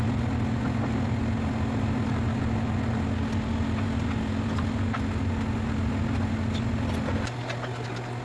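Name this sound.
machine hum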